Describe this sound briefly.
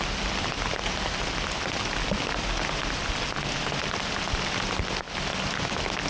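Steady rain pattering on leaf litter and branches, many small drops ticking.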